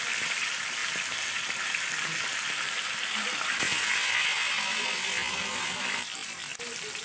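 Hot oil sizzling and crackling around a whole marinated chicken deep-frying in a steel pan. The sizzle drops a little about six and a half seconds in.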